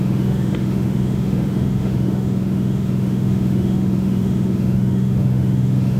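Boat engine running steadily, a constant low hum that does not change in pitch or level.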